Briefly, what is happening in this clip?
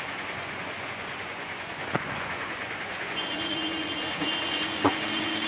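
Heavy rain pouring down on a street, a steady hiss, with traffic moving on the wet road.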